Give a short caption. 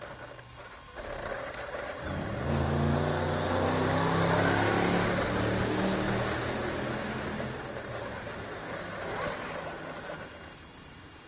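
Vehicle noise with scattered short knocks.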